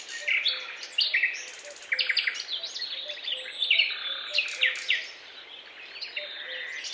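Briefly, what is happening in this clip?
Daytime woodland birdsong: several songbirds singing and calling at once in overlapping chirps and rapid trills, over a faint steady hiss.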